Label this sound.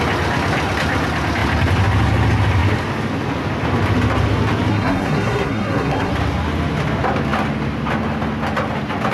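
ambient noise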